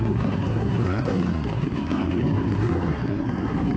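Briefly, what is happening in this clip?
Turbocharged square-body Chevrolet Silverado pickup's engine running at idle as the truck rolls slowly forward, a loud, steady note with no hard revving.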